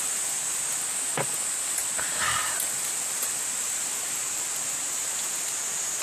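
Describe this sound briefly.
Steady high-pitched insect chorus in the evening woods. A few light clicks and short rustles of tableware and chopsticks come over it.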